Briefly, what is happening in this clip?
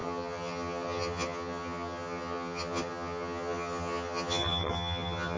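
Scattered light clicks and knocks.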